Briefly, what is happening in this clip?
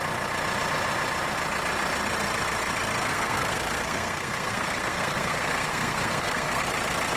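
2006 New Holland TL90A tractor's four-cylinder turbo diesel running steadily as the tractor drives slowly.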